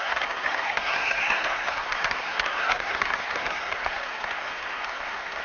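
Large audience applauding steadily, tapering off slightly toward the end.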